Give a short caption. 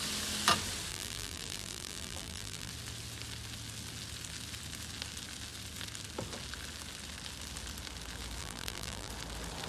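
Fried rice with mackerel and egg sizzling in a steel wok as a metal spatula stirs and scrapes it, with sharp clanks of the spatula against the wok.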